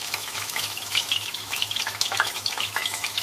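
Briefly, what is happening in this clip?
Chicken karaage shallow-frying in hot oil in a pan, the oil sizzling with a steady, dense crackle of small pops as the pieces are turned and lifted out.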